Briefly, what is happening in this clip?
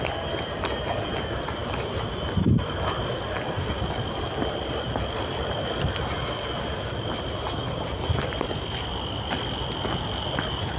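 Steady, high-pitched chorus of forest insects droning throughout, over scattered footsteps on a dirt trail.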